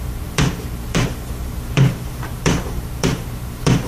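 Chalk striking a blackboard while a diagram is drawn: six sharp taps at uneven intervals of about half a second to a second, with quiet between them.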